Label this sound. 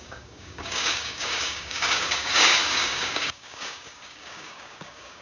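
handling noise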